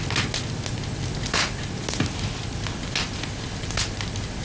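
A handful of sharp, short clicks and knocks at uneven intervals, about seven in under five seconds, the loudest about one and a half seconds in, over faint room hum.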